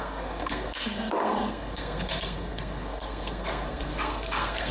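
Kitchen jars and containers knocking and clinking as they are handled on a shelf and counter: a few sharp knocks in the first second and a half, then light scattered taps.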